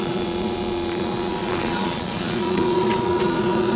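Steady electrical hum of several constant tones, with a few faint ticks.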